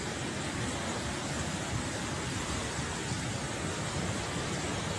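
Steady rushing of a flash-flood torrent of muddy water surging down a swollen river channel.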